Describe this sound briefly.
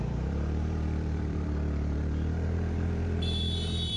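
TVS Ntorq 125 scooter's single-cylinder engine idling with a rapid even pulse.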